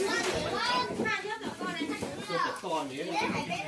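People talking, with a young child's high voice among them.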